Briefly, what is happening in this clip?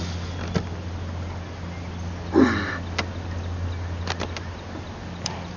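Scattered knocks and thumps in a canoe as a large channel catfish is grabbed and lifted.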